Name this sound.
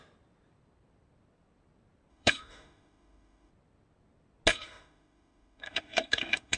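air rifle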